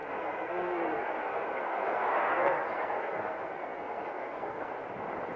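Waves breaking and washing in around a wading angler as a steady rush of surf, swelling about two seconds in.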